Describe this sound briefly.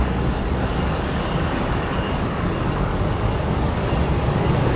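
City road traffic at an intersection: buses, cars and motor scooters running with a steady engine hum.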